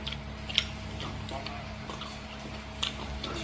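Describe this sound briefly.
A person chewing a mouthful of spaghetti, with a few light clicks of a fork and spoon against the plate.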